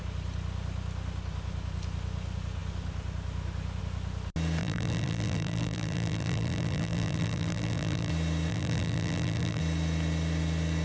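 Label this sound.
tractor engine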